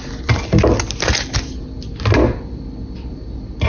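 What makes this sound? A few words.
card packs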